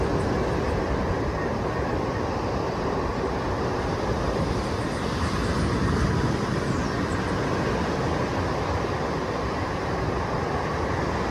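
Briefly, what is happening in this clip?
Small surf breaking and washing up a sandy beach.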